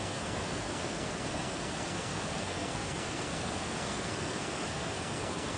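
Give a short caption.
Whitewater rushing over boulders in a mountain river: a steady, loud, even rush of water.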